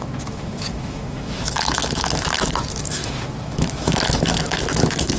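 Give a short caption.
Fresh blueberries being washed by hand in a glass bowl of water: splashing and wet swishing.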